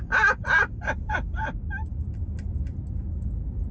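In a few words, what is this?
laughter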